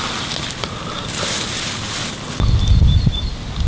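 Low leafy ground cover rustling, with a few light clicks, as hands pick wild strawberries from among the plants. About two-thirds of the way through, a low rumble comes in.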